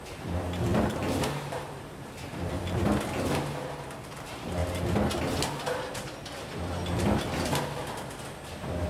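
Hot-forging press working heated tire-bolt blanks in a steady cycle about every two seconds. Each cycle is a short low hum followed by one or two sharp metallic strikes.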